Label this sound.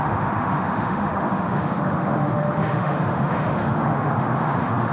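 ambience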